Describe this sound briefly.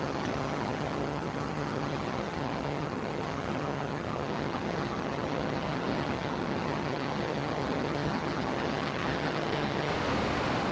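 Whitewater rapids rushing steadily around a canoe as it runs them.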